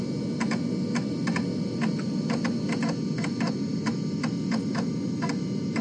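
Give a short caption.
Floppy disk drive at work.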